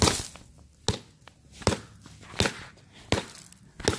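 Hammer striking a tree trunk, five sharp knocks about three-quarters of a second apart.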